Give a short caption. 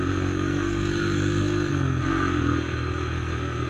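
Sport quad's engine running steadily as it is ridden along a gravel trail, easing off and picking up again several times, over a constant rattle and crunch of gravel under the tyres.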